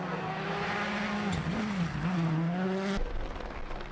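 Ford Puma Rally1's turbocharged four-cylinder engine at high revs as the car slides through a gravel corner, with tyres hissing on loose stones. The engine note dips twice about two seconds in as the driver lifts and shifts. About three seconds in it cuts off abruptly to a low, steady rumble.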